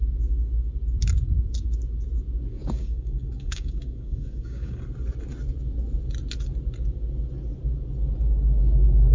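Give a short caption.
Small plastic clicks and taps, scattered and irregular, as the pieces of a Toyota key fob's plastic shell are handled and pressed back together, over a steady low rumble.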